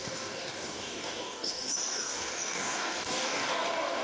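Badminton rally in a large hall: sharp racket strikes on the shuttlecock, two of them close together about two seconds in, with squeaking sports shoes on the court floor and the hall's echo.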